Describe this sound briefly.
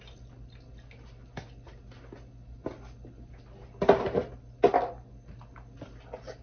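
Light clicks and handling knocks from cartons of chicken stock.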